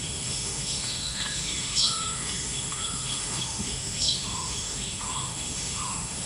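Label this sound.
birds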